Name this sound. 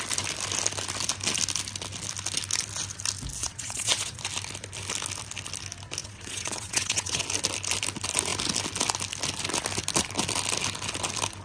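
snack wrapper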